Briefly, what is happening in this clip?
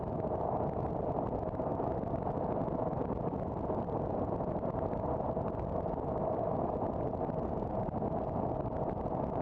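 A car driving at steady speed: an even drone of road and engine noise with a constant hum, heard from inside the cabin.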